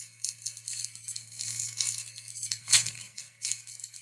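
Plastic snack wrapper crinkling faintly as it is pulled and worked at by hand, struggling to tear it open, with one sharper crackle about three seconds in.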